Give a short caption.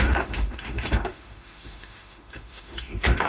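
Bursts of quick clattering knocks from tools being handled in a workshop.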